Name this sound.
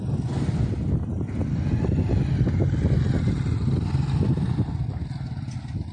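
vehicle engine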